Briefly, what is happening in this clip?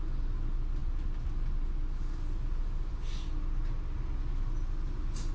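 Double-decker bus under way, heard from the upper deck: a steady low engine and road rumble.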